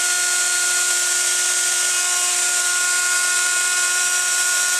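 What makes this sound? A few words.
router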